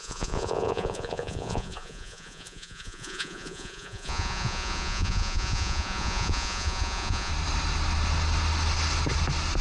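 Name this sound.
motorboat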